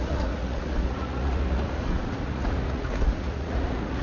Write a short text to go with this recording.
Le calme de la cour intérieure du Musée des Beaux Arts avec sa fontaine . Difficile de s'imaginer au centre ville!